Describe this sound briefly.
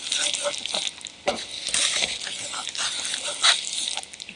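Caramel sauce sizzling and bubbling in a stainless steel pan while a wooden spoon stirs it, with sharp knocks of the spoon against the pan.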